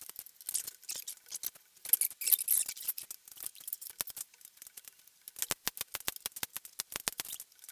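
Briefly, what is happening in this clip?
Small walnut and maple blocks clicking and knocking lightly against one another as they are handled and set into an end-grain cutting-board glue-up.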